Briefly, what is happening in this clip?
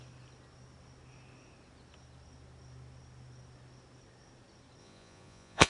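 A steady high insect drone.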